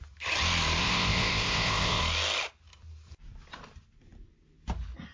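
Cordless power saw running for about two seconds as it cuts through a tree root in the soil. Then a shovel blade chops and scrapes into the dirt, with several short knocks.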